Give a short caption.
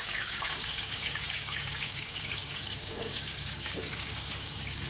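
Potato slices deep-frying in hot oil: a steady crackling sizzle that slowly gets a little quieter.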